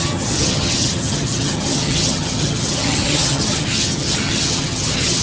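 Chalkboard eraser wiping chalk writing off a chalkboard in repeated scrubbing strokes.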